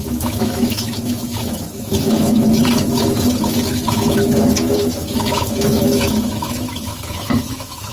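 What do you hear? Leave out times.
Kitchen tap running into a stainless-steel sink, splashing over a cooked lobster being rinsed under it by hand, with a few small knocks.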